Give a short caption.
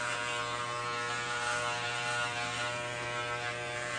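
Corded electric dog clippers buzzing steadily as they trim chest and armpit hair: a continuous hum with many overtones.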